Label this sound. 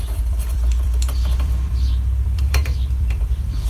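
clicks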